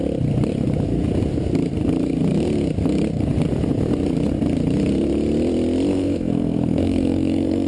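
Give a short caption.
Honda CRF 230 trail bike's single-cylinder four-stroke engine running under way, its revs rising and falling over and over with the throttle and gear changes.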